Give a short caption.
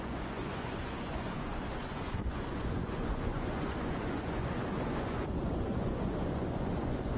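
Loud, steady rush of wind buffeting the microphone, mixed with the wash of sea surf along the shore.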